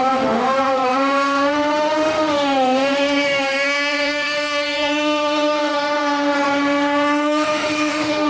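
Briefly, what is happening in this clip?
Sport motorcycle engine held at high revs during stunt riding.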